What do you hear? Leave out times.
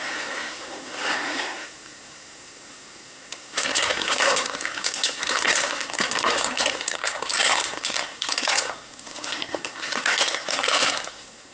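Kitchen cooking sounds.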